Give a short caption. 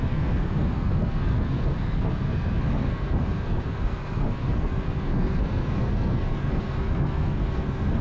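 Wind buffeting a motorcycle-mounted microphone at road speed: a heavy, steady low rumble, with the motorcycle's engine and tyre noise running beneath it.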